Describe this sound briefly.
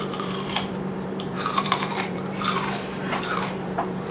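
Biting into a raw red onion.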